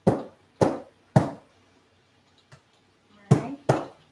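Kitchen knife chopping through ears of corn on a cutting board: three hard chops about half a second apart, then two more near the end.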